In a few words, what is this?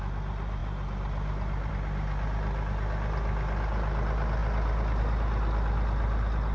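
truck engine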